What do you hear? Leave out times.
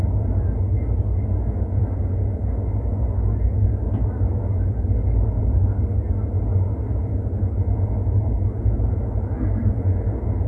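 Alstom AS-14 metro train running through a tunnel between stations, heard from inside the car: a steady low rumble that holds level throughout.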